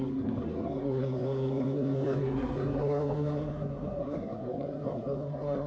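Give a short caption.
Engine of a 2019 Kawasaki Ninja ZX-6R, an inline-four breathing through an Austin Racing aftermarket exhaust, running in one gear at a steady road speed.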